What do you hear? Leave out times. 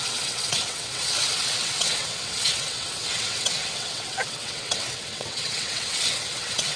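A flat metal spatula stirs and scrapes onion-tomato masala with yogurt as it fries in oil in a metal kadai.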